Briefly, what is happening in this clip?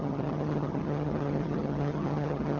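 Wind buffeting a camera microphone on the roof of a moving car, with road noise under it and a steady low hum.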